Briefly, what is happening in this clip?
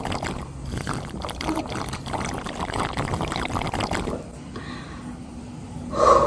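Drinking in long sips through a plastic drink bottle's spout, with the liquid sucked and swallowed.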